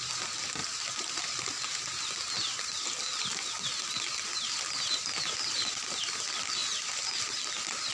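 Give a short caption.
Steady rain falling, a dense patter of countless drops.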